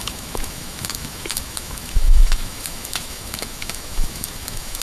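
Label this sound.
campfire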